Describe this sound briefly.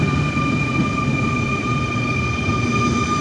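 An SNCF Z2N double-deck electric multiple unit rolling slowly through the station beside the platform.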